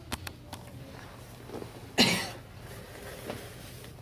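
A few short clicks near the start, then one sharp cough from a person about two seconds in, the loudest sound.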